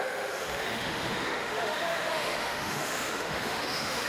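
1/10-scale 2WD short course RC trucks racing, their electric motors whining in high glides that rise and fall with the throttle.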